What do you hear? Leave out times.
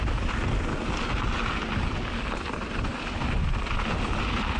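Wind rushing over an action camera's microphone as a mountain bike descends a dirt trail at speed, with tyre noise and frequent short knocks and rattles from the bike over bumps.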